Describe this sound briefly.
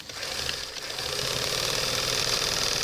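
Singer 320K zigzag sewing machine stitching through thick leather-look material.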